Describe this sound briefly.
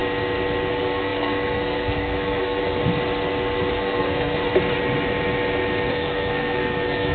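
Steady electrical hum of several fixed tones.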